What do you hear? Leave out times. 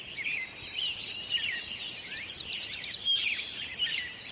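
Countryside birdsong: many small birds chirping and trilling at once over a steady, high-pitched insect hum, with a few quick rattling trills.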